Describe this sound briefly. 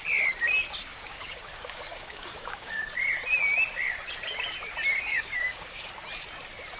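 Outdoor chorus of small animals chirping.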